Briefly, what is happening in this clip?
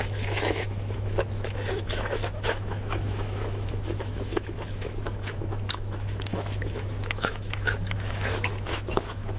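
Close-miked biting and chewing of braised beef ribs: wet mouth sounds and many small clicks and smacks as the meat is bitten off the bone and chewed, over a steady low hum.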